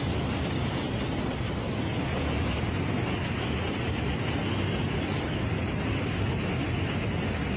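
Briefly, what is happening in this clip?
Storm wind driving sheets of rain and spray, a steady dense rush with wind buffeting the microphone.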